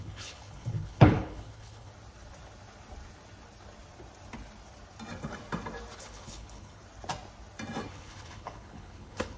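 Kitchen cooking sounds: pans sizzling faintly on the stove, a sharp knock about a second in, then a run of clinks and scrapes as a plastic spatula works in a nonstick pan and lifts a pancake onto a plate.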